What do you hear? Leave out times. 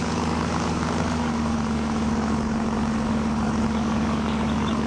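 Gyrocopter engine and pusher propeller running steadily while taxiing on grass.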